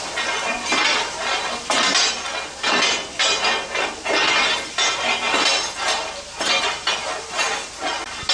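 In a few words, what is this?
fire rake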